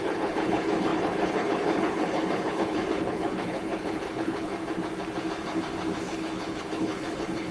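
A steady, even drone with a low hum, like a machine or engine running, with no beat and no breaks.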